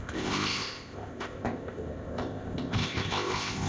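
Shop work on a race car's body panels: a scraping rush about half a second in, then several sharp clicks and knocks. A power tool's steady hum starts right at the end.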